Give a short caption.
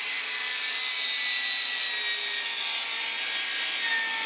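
10-inch table saw running and ripping a long, wide board: a steady cutting noise over the blade's whine, which sags in pitch and recovers a couple of times along the cut.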